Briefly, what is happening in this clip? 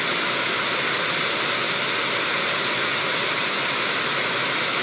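River rapids rushing steadily: a constant hiss of whitewater, strongest in the high range and unchanging throughout.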